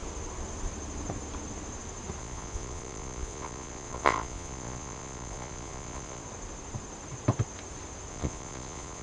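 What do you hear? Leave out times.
Steady high-pitched trill of crickets with a faint hum of honeybees around an open beehive. A few knocks of wooden hive parts being handled and set down.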